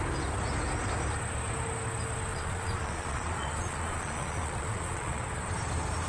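Outdoor ambience by a summer pond: a faint, steady, high insect trill over a low rumble. The rumble eases a little about a second in.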